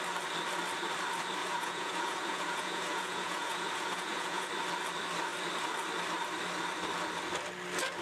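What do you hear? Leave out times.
A valve seat and guide machine runs steadily while its seat cutter bores the pocket for a new press-fit exhaust valve seat in a cast-iron AMC 360 cylinder head.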